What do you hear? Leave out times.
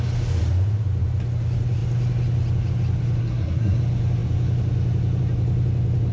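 Motor scooter engine running steadily, a loud, even low drone.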